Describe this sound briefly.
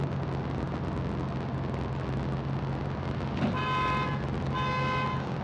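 Steady low rumble in a parking lot.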